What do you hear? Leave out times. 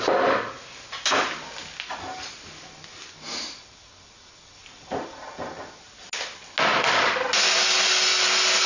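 Heavy walnut slabs knocking and sliding on a trestle table.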